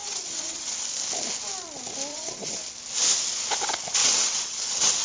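Paper and a plastic gift bag rustling and crinkling as a toddler handles them, louder in bursts in the second half. Soft gliding vocal sounds in the first half.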